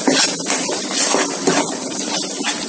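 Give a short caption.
Black spatula stirring and scraping a thick onion-tomato masala, with ground spices just added, in a nonstick kadhai, with irregular small clicks and a light sizzle of the masala frying in oil.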